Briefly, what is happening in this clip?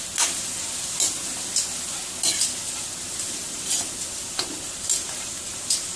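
Metal ladle stirring chicken pieces in a metal wok, clinking and scraping against the pan at irregular intervals while the meat sizzles softly.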